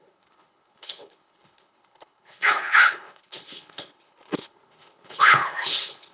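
Dogs barking while playing: short rough barks in bursts, the loudest about two and a half and five and a half seconds in.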